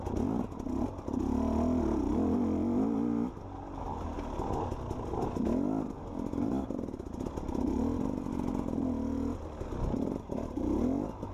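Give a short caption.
Dirt bike engine ridden along a rough trail, its revs rising and falling with the throttle.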